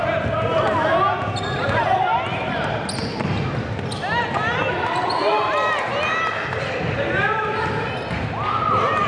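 Basketball game on a hardwood gym floor: a ball dribbled and bouncing, and sneakers squeaking in many short, sharp chirps as players cut and stop.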